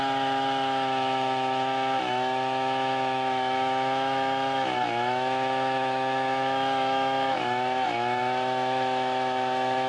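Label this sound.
chainsaw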